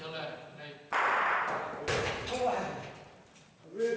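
Bocce balls knocking on the court: a sudden loud impact about a second in that rings on in the hall, then a second knock a second later, with men's voices around them.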